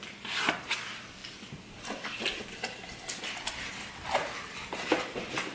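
Crinkling tissue paper and light clicks and taps of small cardboard gift boxes being handled and opened, in short irregular bursts.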